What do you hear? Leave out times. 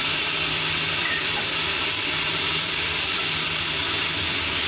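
Shishito peppers and chikuwa sizzling in a hot frying pan as mirin and liquid seasoning hit the pan: a loud sizzle starts at once and slowly eases off as the sauce cooks down. A steady low hum runs underneath.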